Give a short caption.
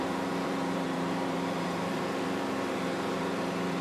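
Steady engine-room machinery drone with a constant low hum, heard from inside a ship's main-engine crankcase.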